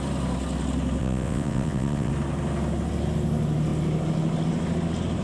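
Fire ladder truck's heavy diesel engine running with a steady low drone.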